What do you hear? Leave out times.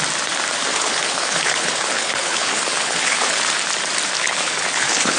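Steady rain falling.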